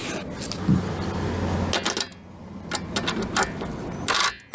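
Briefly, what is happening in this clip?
Hand handling of an aluminium solar-panel tilt bracket and its bolt hardware: scattered metal clicks and scrapes.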